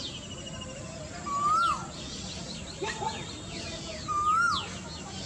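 Male Asian koel calling twice, about two and a half seconds apart. Each call is a loud note that rises and then falls away sharply, with faint chirps of smaller birds between the calls.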